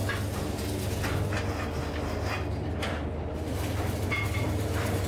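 Steel pipes of a tubular chair frame clinking and knocking against each other at irregular moments as a bent backrest tube is fitted onto the frame, one knock a little past the middle ringing briefly. Under it runs a steady low machine hum.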